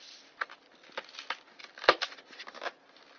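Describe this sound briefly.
Corrugated cardboard mailer being torn open along its tear strip.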